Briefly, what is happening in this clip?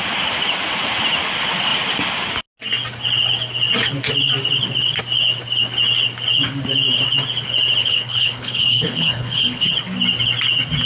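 Crickets chirping in a steady pulsing trill over a low steady hum.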